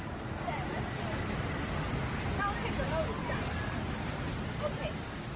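Outdoor background noise: a steady low rumble like road traffic, with scattered distant voices chattering.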